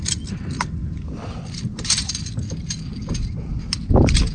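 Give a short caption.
Small metallic clicks and clinks of fishing pliers against a lure's hooks as a bass is unhooked in a landing net, over a low rumble of handling.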